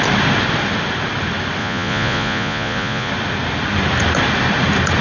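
A few sharp computer keyboard and mouse clicks over faint room hiss as a character is typed into a code editor: one about half a second in, then a quick cluster of four near the end.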